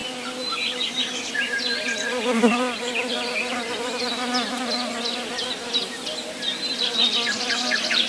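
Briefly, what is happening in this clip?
Flying insects buzzing.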